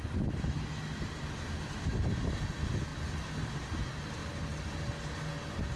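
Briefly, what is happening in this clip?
Empty railroad tank cars of a freight train rolling past, with a steady low rumble and wheels clicking over the rail joints.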